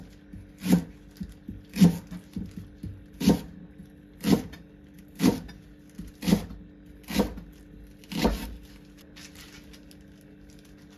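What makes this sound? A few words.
knife chopping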